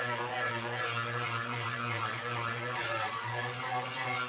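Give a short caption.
Ryobi angle grinder fitted with an Arbortech carving wheel running continuously as it carves away the top edge of a walnut slab. Its whine wavers up and down in pitch as it works.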